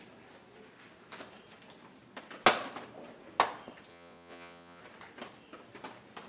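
Two sharp clacks of checkers pieces hitting the wooden board, about a second apart, as a piece is moved to make a capture.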